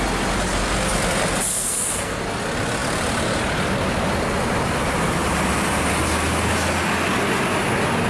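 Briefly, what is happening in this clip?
Large diesel coaches running and manoeuvring in street traffic, their engine rumble swelling and fading as they move, with motorcycles passing.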